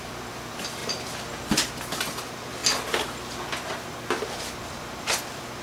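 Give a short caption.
Cardboard motherboard box and packaging being handled and opened, with sharp clicks and knocks.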